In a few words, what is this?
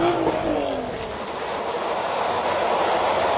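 car engine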